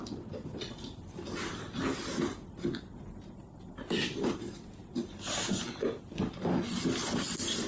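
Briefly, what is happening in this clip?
Cardboard shipping boxes being handled on a table: packing tape slit with a small blade and boxes lifted and shifted, in short scrapes and rustles with quiet gaps.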